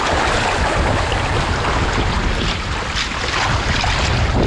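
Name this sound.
ocean surf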